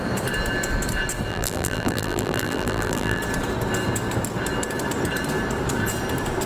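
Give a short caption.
A string of Budd R32 subway cars towed by a diesel switcher rolls slowly past. It makes a steady rumble with rapid wheel clicks over the track and steady high-pitched squealing tones.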